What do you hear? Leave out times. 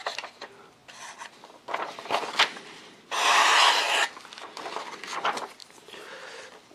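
Andre De Villiers Pitboss 1 flipper knife's blade slicing through a sheet of paper in a sharpness test.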